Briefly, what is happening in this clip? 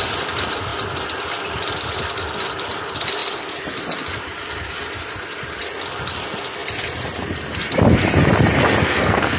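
Bicycle rolling along an asphalt road, heard from a phone at the handlebars: a steady rattle and road noise.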